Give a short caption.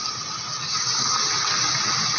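Batter-coated pumpkin flowers deep-frying in hot oil.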